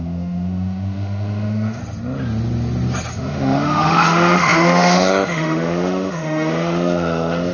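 Nissan 240SX drift car's engine revving up and dropping back repeatedly as its tyres squeal through a slide. The tyre squeal is loudest about halfway through.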